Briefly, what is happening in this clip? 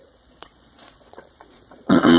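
Swallowing gulps from a cup.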